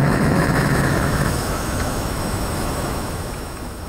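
Bunsen burner flame roar, fading steadily over a few seconds as the air hole is closed and the hot blue flame turns to a quiet yellow safety flame.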